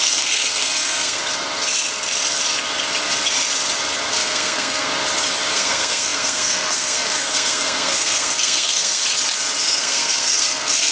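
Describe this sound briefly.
Turning tool cutting a cast Alumilite resin blank spinning on a lathe: a steady scraping rasp over the whine of the lathe.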